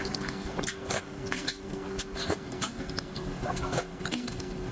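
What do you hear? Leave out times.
Close-up eating sounds: milk from rasmalai sipped off a steel spoon, with wet mouth clicks, smacks and chewing following one another quickly. A steady low hum of a few fixed tones runs underneath.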